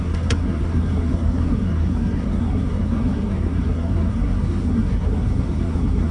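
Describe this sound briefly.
Steady, loud low engine drone heard from inside a vehicle's cabin, with no change in pitch or level.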